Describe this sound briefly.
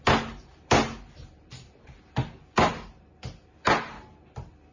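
Kitchen knife chopping raw chicken thighs on a wooden cutting board.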